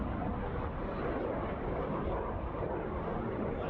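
Steady, loud jet noise from Canadair CT-114 Tutor trainers, each powered by a single J85 turbojet, flying overhead.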